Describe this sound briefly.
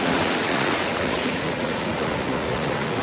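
Sea waves breaking and washing over rocks along the shore.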